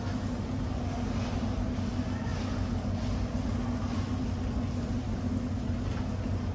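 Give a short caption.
A steady low machine hum and rumble, with the hiss of water from a hose spraying across a wet concrete floor.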